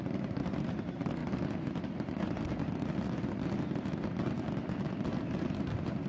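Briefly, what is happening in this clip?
Aerial fireworks and firecrackers going off in a dense, continuous barrage: many overlapping bangs and crackles with no pause between them.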